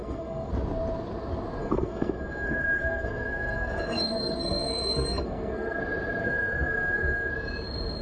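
A tram running close alongside gives off steady high-pitched squealing tones over a low rumble. A higher squeal comes in around the middle and again near the end.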